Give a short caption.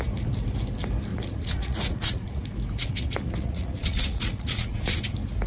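Two sugar gliders nibbling a piece of crisp apple: many small, sharp crunches and wet bites in quick, uneven succession, over a low steady hum.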